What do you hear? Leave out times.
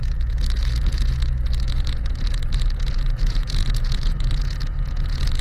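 BMW K1100LT motorcycle's inline-four engine running steadily at low speed, a constant low drone.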